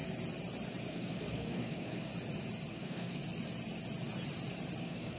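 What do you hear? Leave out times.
Steady high-pitched insect chorus droning without a break, over a faint low rumble.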